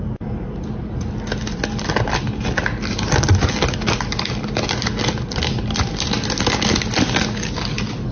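Thin plastic film crinkling and crackling as it is peeled off a slice of processed cheese. It starts about a second in and stops near the end.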